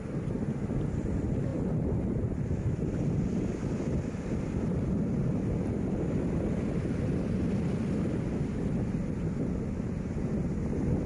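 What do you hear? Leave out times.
Sea surf breaking and washing over the sand, with wind buffeting the microphone.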